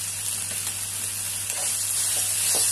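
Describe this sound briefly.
Shredded cabbage, carrot and onion sizzling in hot oil in a steel kadhai while a metal spatula stirs them, scraping against the pan in scattered short clicks, over a steady low hum.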